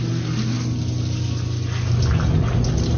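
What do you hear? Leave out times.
Water running from a grooming-tub hose sprayer and splashing off a wet puppy into a stainless steel tub as the shampoo is rinsed out, over a low steady hum.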